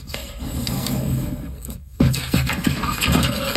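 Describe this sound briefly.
A sheet of paper rustling and being creased as it is folded lengthwise by hand against a wooden tabletop.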